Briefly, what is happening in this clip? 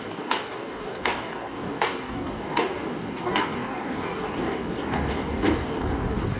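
Heavy construction machinery running, with diesel dump trucks and a vibratory roller working together.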